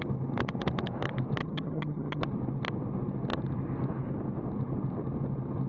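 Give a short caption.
Steady wind and rolling-road noise on a road bike's camera microphone at about 32 km/h, with a constant low hum.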